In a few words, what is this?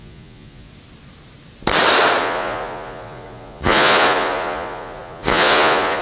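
pistol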